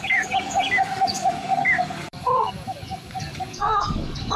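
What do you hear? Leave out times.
Bird calls.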